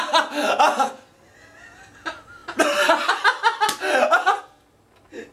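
Laughter, in two bouts of about two seconds each with a short pause between.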